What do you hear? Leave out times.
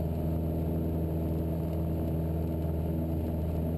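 Piper PA-28-181 Archer II's four-cylinder Lycoming O-360 engine and propeller running steadily at climb power, heard loud from inside the cockpit as an even, unbroken drone.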